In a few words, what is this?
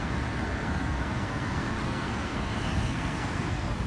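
road traffic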